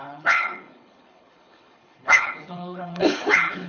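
A dog barking: a sharp bark about half a second in, a pause, then further barks from a little after two seconds in.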